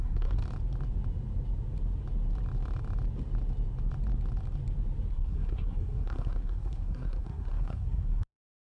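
Steady low rumble of a car driving on a wet road, heard from inside the cabin through a dashcam microphone, with a few light clicks over it. It stops abruptly near the end.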